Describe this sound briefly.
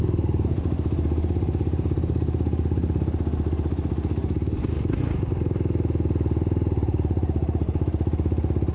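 Yamaha YFZ450R sport ATV's single-cylinder four-stroke engine running under the rider at low speed.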